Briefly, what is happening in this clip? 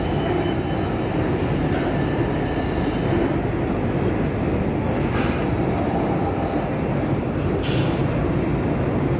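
Steady workshop machinery noise: a dense mechanical rumble with faint high steady whines and a couple of brief squeals.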